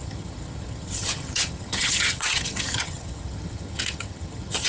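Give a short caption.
Small plastic zip-lock bags of round diamond painting drills crinkling faintly as they are handled and turned over, in short irregular clusters of crackles.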